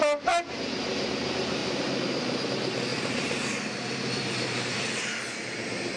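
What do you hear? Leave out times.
Diesel locomotive approaching under heavy power, its engine note building steadily louder until it passes close by with wheel and rail noise.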